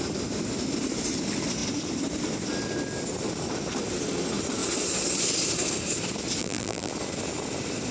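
Toronto streetcar running along its tracks, heard from inside the car: a steady rumble of steel wheels on rail and drive motor, with a few faint clicks near the end.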